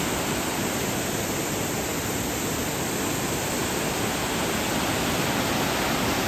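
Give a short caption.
Flooded hill stream in spate, its churning muddy water making a steady, even rushing.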